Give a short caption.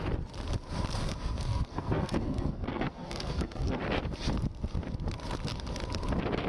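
Cyclone-force wind blowing hard across the microphone in uneven gusts, with no letup.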